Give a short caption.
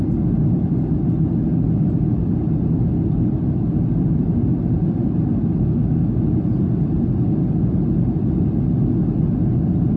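Steady low roar inside an airliner's cabin in cruise: jet engine and airflow noise heard from a window seat.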